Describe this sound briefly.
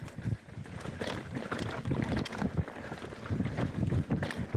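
Canyon Spectral 125 mountain bike descending a rough dirt trail: wind buffeting the microphone and tyres rolling over dirt, with frequent irregular knocks and rattles from the bike over roots and rocks. The noise swells and dips with the terrain.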